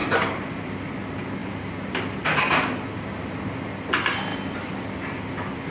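Chef's knife scraping chopped vegetables across a cutting board and sliding them onto a metal plate: a few separate scrapes a second or two apart, over a steady low kitchen hum.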